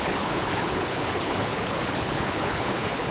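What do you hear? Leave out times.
The Hammersbach mountain torrent rushing and cascading over waterfalls in a narrow rock gorge, a steady loud roar of water.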